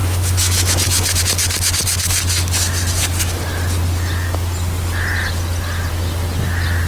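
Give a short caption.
Gloved fingers rubbing soil off a copper half penny.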